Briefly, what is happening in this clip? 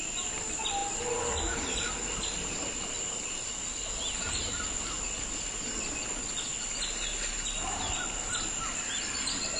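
Tropical forest ambience: insects ticking and chirring steadily, with occasional bird calls.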